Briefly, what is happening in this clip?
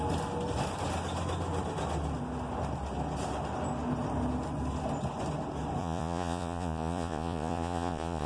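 Inside the cabin of a moving 2008 NABI 45C transit bus: its Cummins Westport ISL G natural-gas engine and Allison B400R automatic transmission are pulling under acceleration.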